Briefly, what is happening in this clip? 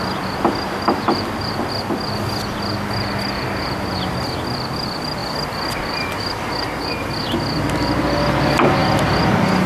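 Crickets chirping in a steady, high-pitched pulsing trill.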